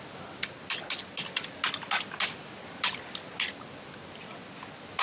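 Computer keyboard keystrokes: about a dozen irregular clicks over roughly three seconds, then a pause and a single keystroke near the end.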